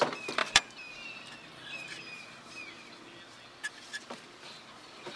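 Small birds chirping over and over, short falling chirps, with a few sharp knocks in the first second and a couple more later.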